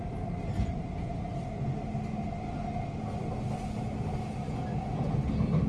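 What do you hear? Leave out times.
Siemens C651 metro train running at speed, heard from inside a motor car: steady rumble of the wheels on the rails under a steady whine from the traction motors.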